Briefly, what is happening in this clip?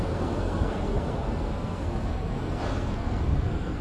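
City street ambience: a steady wash of traffic and passing cars, with passersby talking.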